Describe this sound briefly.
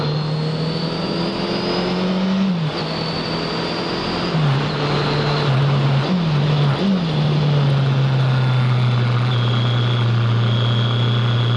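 Kawasaki ZL900 Eliminator's inline-four engine running loud under way.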